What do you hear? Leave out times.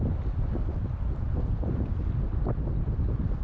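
Strong wind buffeting the microphone.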